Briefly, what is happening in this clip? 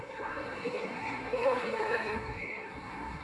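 A woman singing without words being picked out, holding long notes that slide slowly up and down between pitches.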